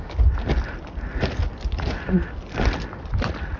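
Footsteps crunching irregularly on loose rock and scree along a rocky trail, with one sharp click on stone about three and a half seconds in.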